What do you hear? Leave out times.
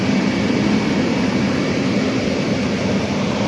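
Amtrak Crescent passenger train running past close by: a loud, steady rumble of the train rolling on the rails.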